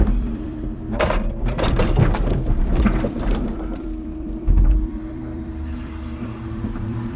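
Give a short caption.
Scania timber truck running with a steady low hum.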